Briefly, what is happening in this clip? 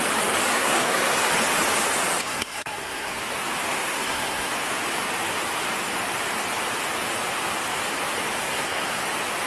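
Rushing water, a steady even rush of a waterfall or fast stream.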